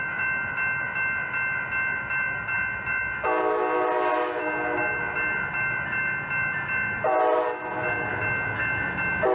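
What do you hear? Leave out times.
COASTER commuter train's locomotive horn sounding the crossing pattern.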